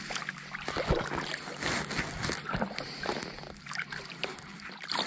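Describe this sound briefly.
Double-bladed kayak paddle strokes on calm water: the blades dip in and splash on alternate sides, with dripping water between strokes.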